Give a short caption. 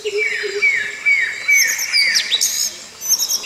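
Several birds chirping and calling, with overlapping high chirps throughout.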